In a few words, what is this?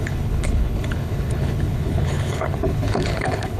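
fishing rod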